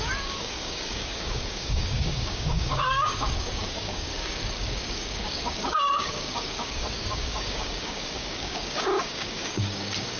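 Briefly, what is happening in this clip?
Chickens clucking now and then, a handful of short calls spread through the stretch, over a steady high-pitched whine and a low wind rumble on the microphone.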